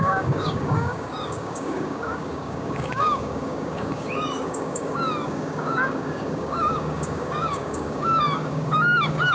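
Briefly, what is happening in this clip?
A flock of estuary birds calling.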